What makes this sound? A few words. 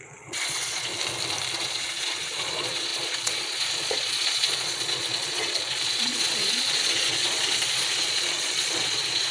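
frying fish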